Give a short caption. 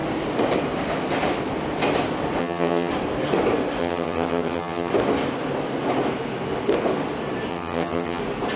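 Inside the cabin of a Meitetsu 6000 series train in motion.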